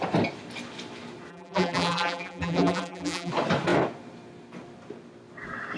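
Kitchen clatter: a string of sharp knocks and clanks of pots, utensils and cupboard fronts, coming roughly a second apart, with a cluster about one and a half seconds in.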